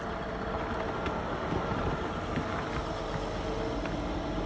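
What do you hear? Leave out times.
Snowplow dump truck's engine running as the truck plows along the road, with a steady noisy rumble.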